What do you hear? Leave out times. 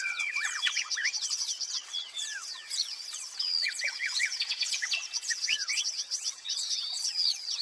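Many kinds of songbirds singing at once, a dense mix of overlapping whistles, chirps and chattering trills.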